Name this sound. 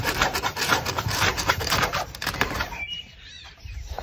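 dog claws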